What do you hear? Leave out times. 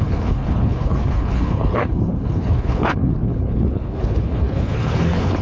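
Scomadi TT125i scooter's 125 cc single-cylinder engine running under way, its tone shifting with speed, with wind noise on the microphone.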